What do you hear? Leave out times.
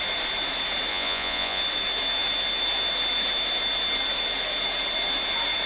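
CNC machine tool cutting an eccentric on a metal workpiece under coolant spray: a steady hiss of machining and spraying coolant.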